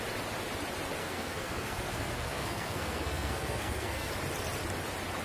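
River water rushing steadily past and between the pillars of a low concrete bridge, a constant rush.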